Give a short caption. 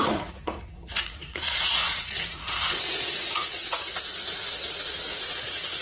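Small hard candies, Nerds and Mike and Ike, poured from cardboard boxes into a toilet bowl, pattering down over plastic eggs and candy.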